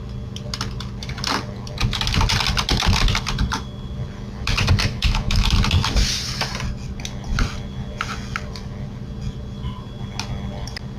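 Typing on a computer keyboard: two quick runs of keystrokes, then a few scattered single clicks.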